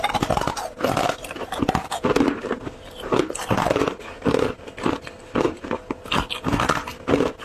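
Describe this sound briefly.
Crushed flavoured ice chewed close to clip-on microphones: a rapid, uneven run of crisp crunches and cracks, with short pauses between mouthfuls.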